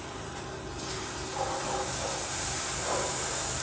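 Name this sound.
grilling lobster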